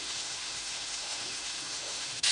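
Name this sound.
frying food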